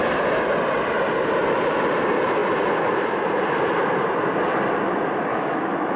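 Airbus A330 airliner's jet engines roaring as it rolls along the runway, a steady loud rushing noise that eases slightly toward the end.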